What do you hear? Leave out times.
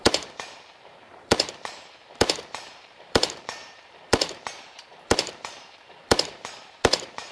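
CMMG MK47 AR-15 rifle in 7.62x39 firing unsuppressed in semi-auto, sharp single shots each with a short echo.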